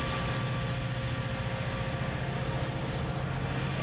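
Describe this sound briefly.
EMD SD40-2 diesel-electric locomotive, its turbocharged 16-cylinder 645 engine working steadily as it pulls a cut of boxcars at low speed, with the rumble of the rolling cars.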